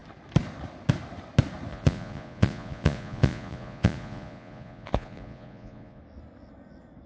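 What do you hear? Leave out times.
Aerial fireworks shells bursting.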